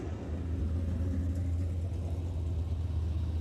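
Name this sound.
race car engine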